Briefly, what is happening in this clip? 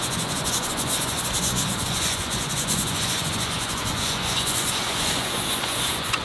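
A seasoning shaker is shaken over a thick raw steak, and hands rub the seasoning into the meat with a scratchy, grainy sound. Under it runs a steady rushing noise with fine crackles.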